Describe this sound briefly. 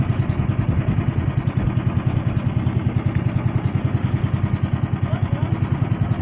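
Boat engine running steadily under way, with a fast, even throb.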